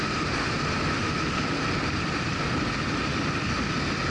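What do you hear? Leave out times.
Motorcycle riding along at a steady speed.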